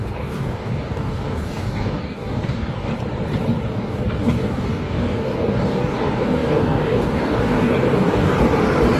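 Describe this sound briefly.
A WAP-7 electric locomotive and its passenger coaches passing close by as the train arrives.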